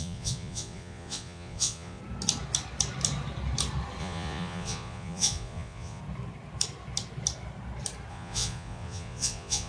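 Soroban abacus beads flicked quickly with the fingers, giving an irregular run of faint, sharp clicks, about two to three a second, as beads are moved one at a time in a count-down-by-ones drill.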